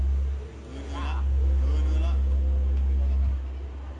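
A deep, steady rumble that is the loudest sound throughout, easing off near the end, with a person's voice speaking briefly about a second in and again about two seconds in.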